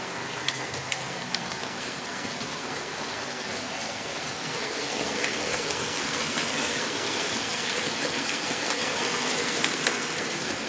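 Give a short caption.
OO gauge model train running along the track: a steady whirring and rolling noise from its electric motor and wheels.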